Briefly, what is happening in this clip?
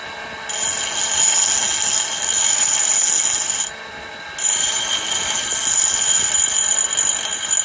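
Electric bench grinder's abrasive wheel grinding the thread off a steel aircraft bolt.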